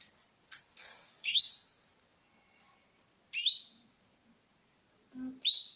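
Canary nestlings begging for food while being fed from a syringe: three loud, high chirps about two seconds apart, with faint short peeps between them.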